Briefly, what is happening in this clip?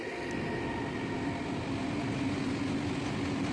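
Freight train passing close through a station.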